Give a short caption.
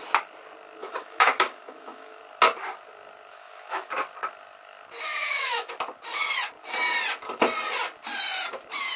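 Cordless impact driver driving screws through steel hinge plates into pine, in three runs of short trigger bursts, each burst falling in pitch as it stops. Single knocks of wood and tools being handled fall between the runs.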